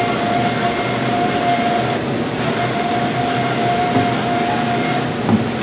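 Varian linear accelerator's collimator jaws being driven open by their motors: a steady whine that stops about five seconds in. Steady ventilation noise runs underneath.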